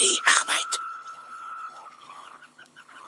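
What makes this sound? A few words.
canoe paddle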